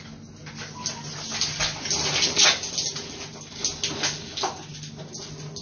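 A boy gulping and sucking water fast from a plastic bottle: irregular slurping, gurgling and splashing, loudest between about one and a half and two and a half seconds in.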